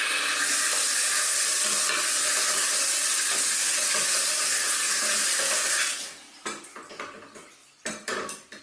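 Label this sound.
faucet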